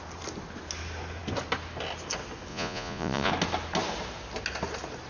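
New radiator with an aluminium core and black plastic tanks being worked down into its mounting holes in a 2001 GMC Sonoma's radiator support: scattered light knocks, clicks and scrapes of plastic against the mounts, the loudest knock about three and a half seconds in.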